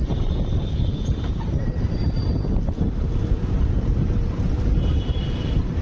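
Wind buffeting the microphone over the steady running of a Bajaj Pulsar UG3 motorcycle's engine while riding. A couple of faint high-pitched tones come through briefly, near the start and about five seconds in.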